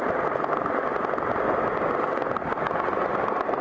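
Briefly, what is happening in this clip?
Skateboard wheels rolling fast over stone paving, a loud steady rushing close to the microphone.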